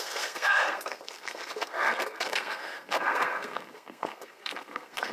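A hiker's footsteps on the trail, roughly one step a second, with small clicks and rustles of gear.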